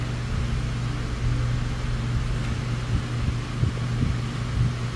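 Steady low hum and hiss of a room fan running, with a few faint clicks about three to four seconds in as test-lead clips are fastened onto a transistor's legs.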